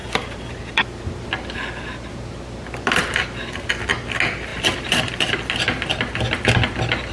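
Hand-twisted spice grinder for red chili flakes: a few single clicks, then a run of quick ratcheting clicks lasting about four seconds.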